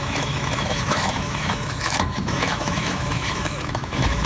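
Hand-held immersion blender running in a pot of squash soup, blending it to a purée, with a couple of sharp knocks near the start and about two seconds in.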